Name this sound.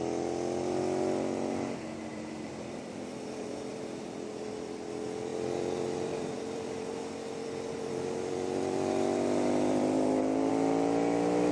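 motorcycle engine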